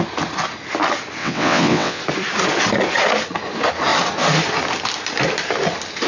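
Cardboard shipping box being opened and rummaged through: flaps scraping and packaging rustling in a string of short, irregular crackles.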